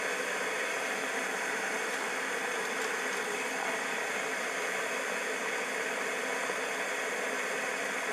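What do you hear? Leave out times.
Kolin stainless-steel electric kettle heating water to the boil, a steady rushing and rumbling noise.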